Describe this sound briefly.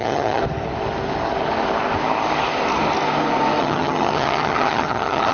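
Nine Pilatus PC-7 turboprop trainers flying over in close formation: the combined drone of their Pratt & Whitney PT6A turboprop engines and propellers.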